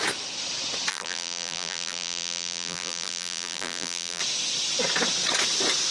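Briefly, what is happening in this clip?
Small metal items jingling and clicking close to the microphone, in a few short clusters.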